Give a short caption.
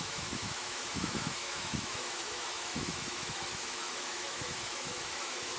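Soft, irregular rustling and bumps of hands working yarn with a crochet hook close to the microphone, over a steady faint hiss and low hum.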